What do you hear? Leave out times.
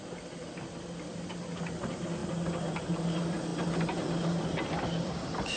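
Andrew Barclay saddle-tank steam locomotive ('Lady Nan') running slowly past at close range, a steady low drone with clicks and knocks from its wheels and motion, growing louder as it nears.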